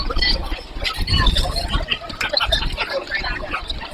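Indistinct, overlapping chatter and calls from spectators and players around a youth baseball field, no words clear, over a fluctuating low rumble.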